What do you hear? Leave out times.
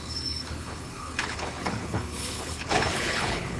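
Green LNG-fuelled Labrie Automizer garbage truck working.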